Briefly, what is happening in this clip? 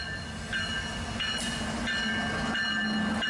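Loaded CSX coal train with its diesel locomotives passing close by.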